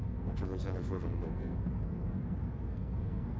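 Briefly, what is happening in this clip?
A black stretch limousine's engine running as the car pulls away and drives off.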